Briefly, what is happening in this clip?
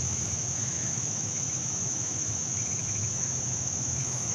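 Steady, high-pitched insect chorus, a continuous trill that does not change, over a low steady rumble, with a few faint short chirps.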